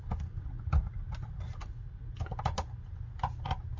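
About a dozen irregular small clicks and taps from hands working on a Huawei 5G router's plastic casing as it is reassembled.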